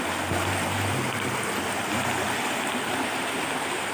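Small river rushing steadily over a rocky riffle.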